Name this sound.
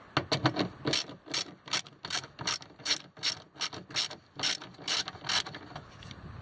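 ratchet wrench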